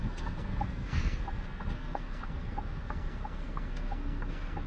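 Scania R580's V8 diesel engine running at low revs, heard from inside the cab, with a light ticking repeating about twice a second and a short hiss about a second in.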